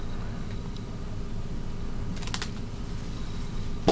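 Scissors snipping through a parrotlet's wing flight feathers: a quick cluster of a few crisp snips about two and a half seconds in, over a steady low room hum.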